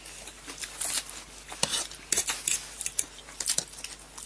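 Metal forks clicking and scraping on plates in short, irregular taps while chowmein noodles are twirled and slurped.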